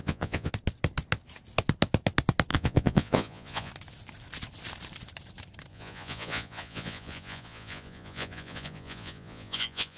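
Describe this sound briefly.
Hammer beating the crushed aluminium fins of a scrap copper-tube radiator, knocking the fins off the tubes in several runs of quick metallic blows with pauses between.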